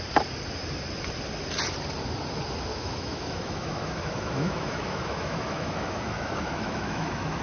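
Steady high-pitched insect chirring over a low outdoor hiss, with a sharp click near the start and another about two seconds in.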